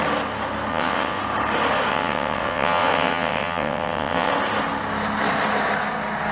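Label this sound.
wood chipper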